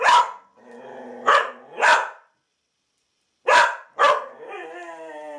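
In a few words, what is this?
dog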